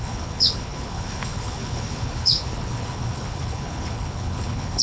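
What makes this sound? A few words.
bird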